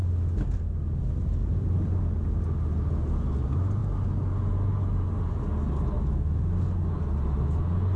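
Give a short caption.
Car engine revving hard and falling back again and again while drifting on ice, the pitch climbing and dropping with throttle and gear changes, with short sharp sounds between the revs.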